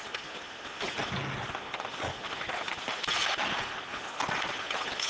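Ice hockey play along the boards: many sharp clicks, scrapes and knocks from skates and sticks on the ice, with a few heavier thuds against the boards and glass, over steady rink noise.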